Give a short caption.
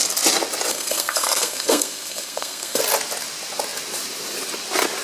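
Footsteps crunching on crushed-stone gravel.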